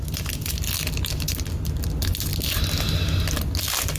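Foil wrapper of a baseball card pack being torn open and crinkled by hand, a dense run of crackles that is loudest near the end.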